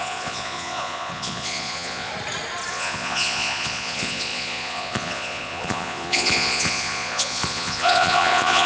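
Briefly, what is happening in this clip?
Basketball bouncing on a hardwood gym floor during play, with sneaker squeaks and shouting voices echoing in the gym.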